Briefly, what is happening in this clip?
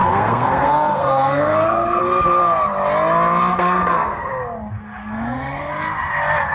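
Nissan 370Z NISMO's naturally aspirated V6 revving up and down again and again as it drifts, its rear tyres squealing in a long, steady skid.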